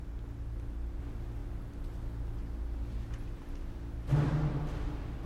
*Best with headphones* : Respectful whispers, cell phones, camera shutters, creaky pews. Was *praying* that the very loud air conditioner would shut off, but it was 104 degrees Fahrenheit..
CA-14(quasi binaural) > Tascam DR100 MK2